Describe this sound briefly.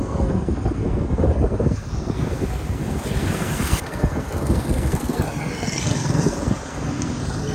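Wind buffeting the microphone.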